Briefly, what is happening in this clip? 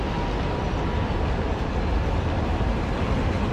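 Škoda electric locomotive hauling a passenger train past the platform: a steady hum of its motors and blowers over the rumble of wheels on the rails. A run of sharp metallic clicks comes in the later half.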